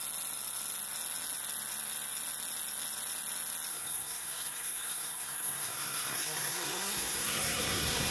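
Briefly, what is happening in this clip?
Small Cox model glow engine turning a two-blade propeller, idling steadily under 5000 rpm.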